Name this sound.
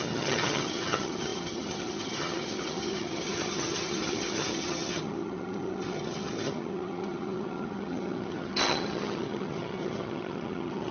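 welder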